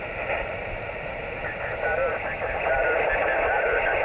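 Amateur radio receiver on 40-metre single sideband: narrow, hissy band noise, with another operator's voice coming through faintly and growing stronger in the second half.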